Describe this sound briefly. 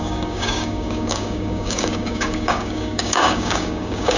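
Loose plastic DIP chips clicking and clattering against each other and the cardboard as a hand sorts through them in a small box, with a few sharp clacks.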